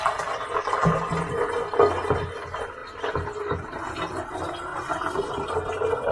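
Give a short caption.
Water pouring in a steady stream from a glass measuring cup into the filler neck of a plastic methanol-injection reservoir tank, filling it.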